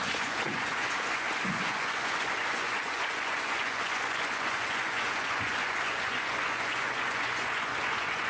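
Audience applauding, a steady unbroken wash of many people clapping.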